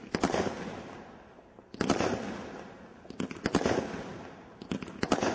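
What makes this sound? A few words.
firework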